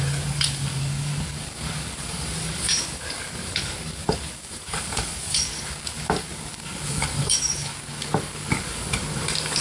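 Pizza cutter rolling through a sheet of dough on a wooden board, giving scattered light clicks and taps as the wheel meets the board, about a dozen, unevenly spaced. A faint low hum runs underneath.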